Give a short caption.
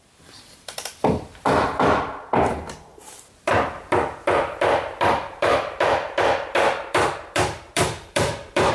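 Hammer nailing wooden cladding boards.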